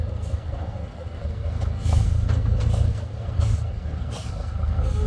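DAC 665T 6x6 truck's diesel engine running with a steady deep rumble as it crawls over a steep slope, with several short hisses in the second half.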